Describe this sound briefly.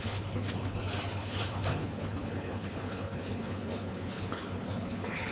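Stainless countertop pizza oven's metal door handled.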